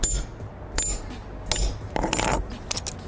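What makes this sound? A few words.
hammer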